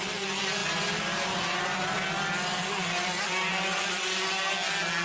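Several shifter kart engines running hard together, their pitches rising and overlapping as the karts accelerate out of a corner.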